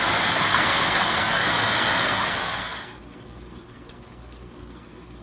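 A little waterfall running steadily as river water pours over a low dam spillway. It fades out about two and a half seconds in, leaving only a faint low hum.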